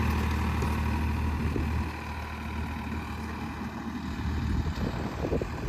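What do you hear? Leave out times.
Farmtrac 60 tractor's diesel engine running steadily.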